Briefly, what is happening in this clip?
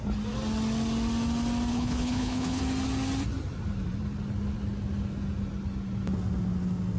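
Dodge Viper V10, tuned to about 1,400 horsepower, pulling hard, heard from inside the cabin.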